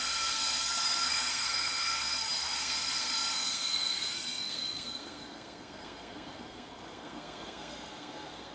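Departing train's wheels squealing on the curved track over a low rumble, several high steady tones at once. The squeal and rumble fade as the train pulls away and die down about five seconds in, leaving a faint high tone.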